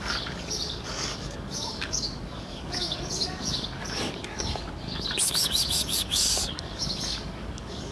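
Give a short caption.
Birds chirping and singing in many short high calls.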